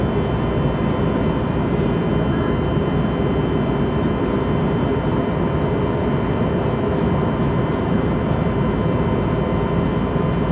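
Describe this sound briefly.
Airbus A320neo turbofan engines and airflow heard from inside the cabin during the climb.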